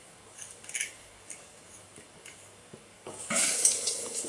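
Small metal clicks and light scrapes of a watchmaker's screwdriver working the tiny lens-cover screws of a tube action camera, with a louder scraping rustle about three seconds in.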